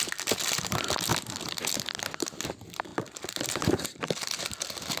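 Crinkly foil and plastic wrapping handled and torn open by hand as a chocolate Easter egg's surprise packet is unwrapped. A dense run of crackles and rustles, with a short lull just before three seconds in.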